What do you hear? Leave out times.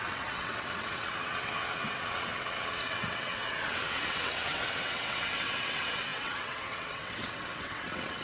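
Vacuum cleaner running steadily, its hose nozzle sucking dirt and debris off a golf cart's empty battery tray.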